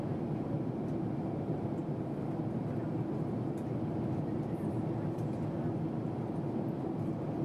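Cabin noise of an Airbus A350-941 in flight: a steady low rush of airflow and the Rolls-Royce Trent XWB-84 engines, with a steady hum in it.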